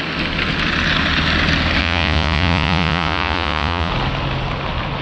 Sound effects > Vehicles
old citroen
Car, field-recording, Tampere